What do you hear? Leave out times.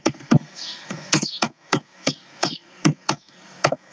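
Typing on a computer keyboard.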